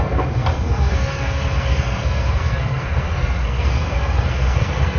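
Kobelco SK200 hydraulic excavator's diesel engine running steadily with a deep rumble as the machine swings a loaded bucket of dirt. There are a couple of brief sharp sounds in the first second.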